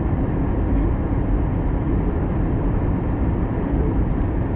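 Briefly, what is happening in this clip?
Steady cabin noise of an Airbus A321 on approach, heard inside the cabin: the drone of its turbofan engines and the rush of air over the fuselage, with a steady low hum running through it.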